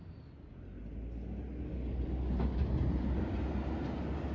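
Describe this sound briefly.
Freight train passing.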